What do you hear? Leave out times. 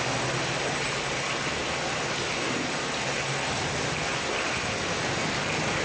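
Small quadcopter's electric motors and propellers whirring steadily in flight: a continuous airy rush with a thin high whine on top.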